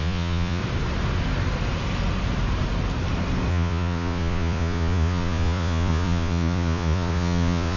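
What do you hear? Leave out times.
Steady road traffic on a rain-wet street: cars and motorbikes passing in a continuous low rumble.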